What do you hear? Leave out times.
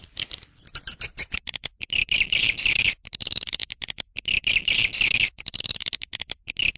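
Recorded swiftlet calls.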